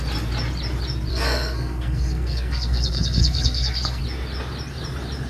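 A bird chirping in quick high trains of about ten chirps a second, over a steady low rumble, with a brief rush of noise about one and a half seconds in.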